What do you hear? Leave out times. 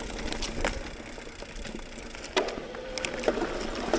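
Mountain bike riding over a rough trail: irregular sharp knocks and rattles from the bike over rocks and roots, over a steady rush of tyre and wind noise.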